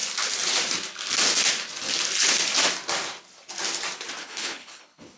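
Clear plastic wrap being torn and pulled off a cardboard box, crinkling and rustling in several surges, dying away about four and a half seconds in.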